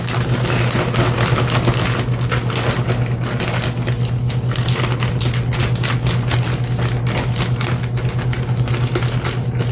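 Plastic bag of thawed shredded hash browns crinkling and rustling as it is shaken and emptied into a ceramic bowl: a dense, irregular run of crackles, over a steady low hum.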